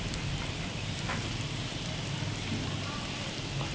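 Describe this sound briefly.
Vada dosa frying in oil on a hot nonstick tawa: a steady sizzling hiss. Three faint brief scrapes come from a wooden spatula spreading the oil over the top.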